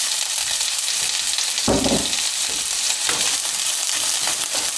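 Sliced onions frying in olive oil in a nonstick pan, a steady sizzle as fresh oil is poured in. A short low thud comes about two seconds in, then a wooden spatula stirs the onions with a few brief scrapes against the pan.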